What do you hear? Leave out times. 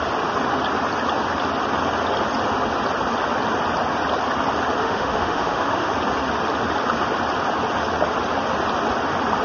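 Shallow creek water running steadily over rocks.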